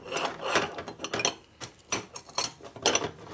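Steel connecting rods and caged roller bearings from a Harley-Davidson Twin Cam crank clicking and clinking against each other and the steel bench as they are handled and fitted together. The clicks come in a quick, irregular string, several a second.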